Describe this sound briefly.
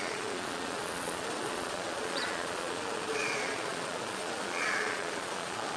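Heavy rain and flowing floodwater making a steady hiss.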